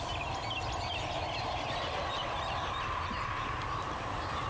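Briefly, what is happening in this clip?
Thai Ridgeback puppies whining and yipping.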